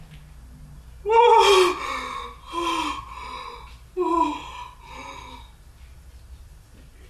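A man's pained gasping cries, several in a row, each falling in pitch.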